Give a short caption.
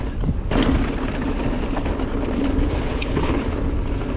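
Mountain bike descending a dry dirt trail: steady wind buffeting on the microphone over tyre roar and drivetrain and suspension rattle, with a few sharp knocks from the bike.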